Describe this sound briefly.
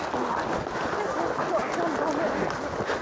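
A horse ridden at pace along a brushy woodland track: hoofbeats and rustling undergrowth, with a few sharp clicks and indistinct voices.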